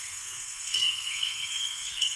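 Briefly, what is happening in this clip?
Nature ambience.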